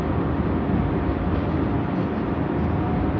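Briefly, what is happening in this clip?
Tram running along its rails, heard from inside the passenger car: a steady low rumble of wheels on track with a thin, even whine through it.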